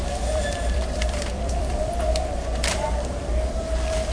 Düsseldorf, airport, luggage transportation belt - düsseldorf, airport, luggage transportation belt
in the arrival zone, a luggage transportation belt - microphoned closely - in the background passengers talking
soundmap nrw - social ambiences and topographic field recordings